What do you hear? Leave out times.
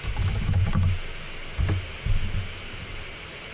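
Typing on a computer keyboard.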